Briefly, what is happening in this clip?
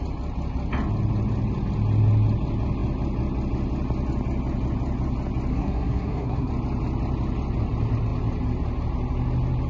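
Caterpillar D250E Series II articulated dump truck's diesel engine running steadily while the hydraulic hoist raises the dump body.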